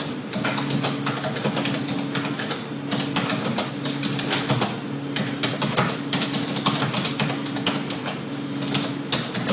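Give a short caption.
Typing on a computer keyboard.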